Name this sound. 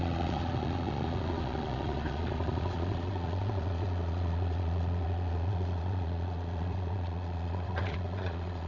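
backhoe loader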